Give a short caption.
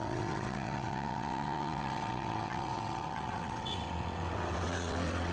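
Motorcycles passing close by one after another, each engine swelling and dropping in pitch as it goes past, with a steady engine drone between passes.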